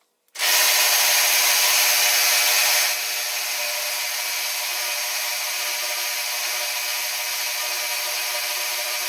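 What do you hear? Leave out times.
Milling machine spindle running with a long end mill side-cutting the bosses of a small metal part: a steady whine of several tones over the hiss of the cut.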